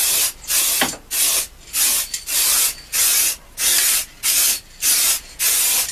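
Aerosol can of clear car lacquer spraying in short, evenly spaced hissing bursts, about two a second.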